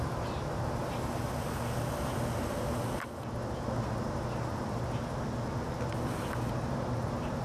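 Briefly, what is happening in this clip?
Steady low background hum of an outdoor yard.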